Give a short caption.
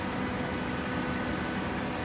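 Horizontal hydraulic baler running: a steady machine hum from its motor and hydraulic pump.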